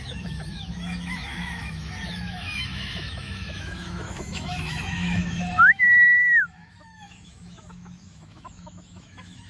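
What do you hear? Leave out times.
Chickens clucking and calling, many short calls over one another.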